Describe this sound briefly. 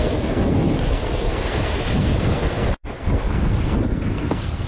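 Wind rushing over the action camera's microphone while snowboarding downhill, mixed with the board's edges scraping over packed snow.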